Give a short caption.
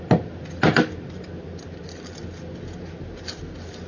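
A chef's knife cutting through a seaweed-wrapped kimbap on a wooden cutting board: the crisp nori crackles in fine ticks as the blade saws through it, with knocks of the blade on the board.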